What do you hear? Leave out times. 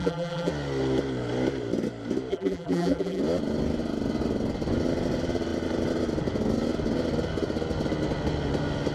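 Dirt bike engine ridden hard along a trail, its pitch climbing and dropping over and over with throttle and gear changes. Short knocks and clatter come through from the rough ground.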